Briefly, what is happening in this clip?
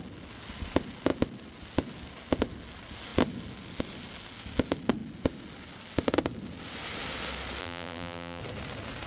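Fireworks display.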